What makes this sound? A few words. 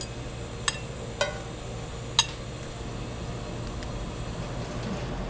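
dishes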